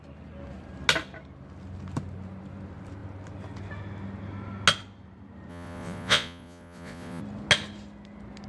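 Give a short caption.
Repeated heavy blows driving a splitting wedge into an almond log to split it.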